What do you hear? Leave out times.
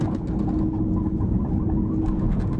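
Airbus A330 airliner touching down and rolling out on the runway, heard from the cabin.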